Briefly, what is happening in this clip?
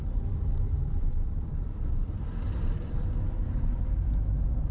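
Steady low rumble of a car driving at town speed, heard from inside the cabin: engine and tyre noise on the road.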